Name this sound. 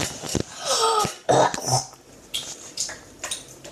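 cough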